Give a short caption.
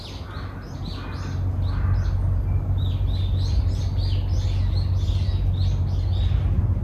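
Many small birds chirping and singing.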